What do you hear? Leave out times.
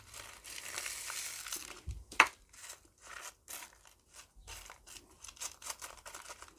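Hydroponic substrate granules being poured and pressed into a plant cup: a dense patter of small clicks and rattles.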